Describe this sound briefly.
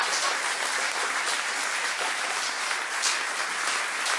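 Concert audience applauding steadily, a dense patter of many hands clapping in a small hall.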